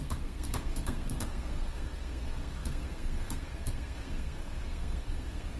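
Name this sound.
computer mouse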